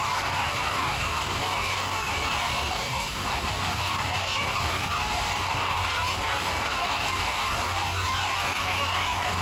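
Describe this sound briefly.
A flock of flamingos honking, with many goose-like calls overlapping into a continuous chatter.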